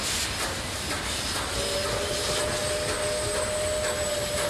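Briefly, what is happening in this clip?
Model steam train running: a steady, noisy rush with a steady mid-pitched whine and scattered light clicks.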